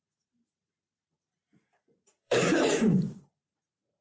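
A person clearing their throat once, a short two-part burst about two and a half seconds in, after near silence.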